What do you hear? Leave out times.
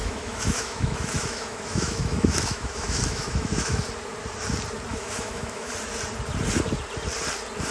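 A large honeybee swarm in flight, the steady massed hum of thousands of bees as the colony, with its queen, moves to a new home. Irregular low rumbles of wind on the microphone rise and fall over it.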